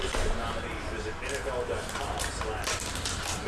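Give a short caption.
A cardboard trading-card hobby box being handled and its foil card packs opened.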